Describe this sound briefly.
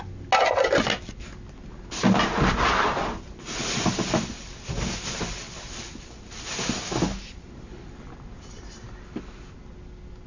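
Trading card box and hard plastic card cases handled on a table: a few sharp clicks and knocks.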